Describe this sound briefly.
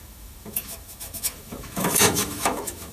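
Thin steel patch plate handled against a steel chassis while a marker pen draws on it: four short clicks and scrapes of sheet metal.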